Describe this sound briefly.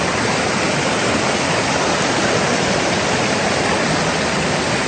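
Shallow river water rushing steadily over boulders below a waterfall, an even, unbroken rush of water.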